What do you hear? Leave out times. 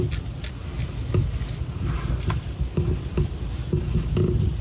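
Newborn kittens suckling and jostling at their mother cat's belly: many small, scattered clicks and fur rustling over a low rumble.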